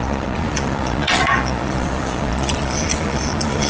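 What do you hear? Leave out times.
Close-miked eating: chewing and small clicks of a metal spoon against a stone bowl.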